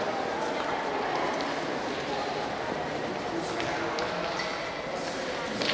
budapest, Nyugati pályaudvar, west station
station atmo with announcements and train noises
international city scapes and social ambiences